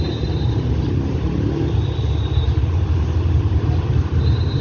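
Low, steady rumble of an approaching diesel-hauled passenger train, with three short high-pitched tones over it.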